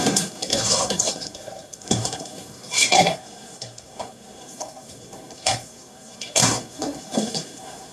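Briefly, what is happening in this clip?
Irregular clinks and knocks from an aluminium pressure cooker and a plastic bowl as boiled eggs and potatoes are lifted out of the cooker.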